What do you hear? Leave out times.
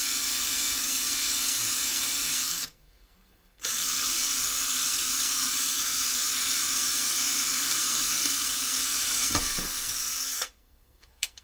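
Small electric drill running steadily with a 2 mm bit, drilling a small hole.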